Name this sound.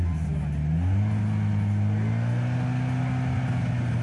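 car engine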